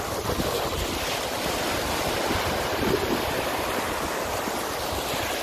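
Waves breaking and washing up a beach in a steady wash of surf, with gusty wind rumbling on the microphone.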